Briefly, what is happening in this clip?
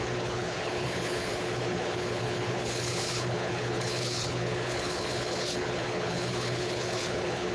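A 7/8 straight razor scraping through lathered stubble in a run of short rasping strokes, the blade cutting cleanly. A steady low hum runs underneath.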